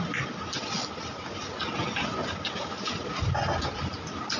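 Close-miked eating sounds of a person eating rice mixed with biulir dal by hand: scattered wet mouth clicks and lip smacks while chewing, with a louder low mouth sound about three and a half seconds in as a handful goes into the mouth.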